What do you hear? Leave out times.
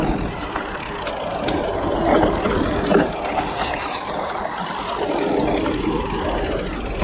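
Giant Reign E+ electric mountain bike ridden downhill over a steep trail: continuous tyre and riding noise with rattles and knocks from bumps throughout.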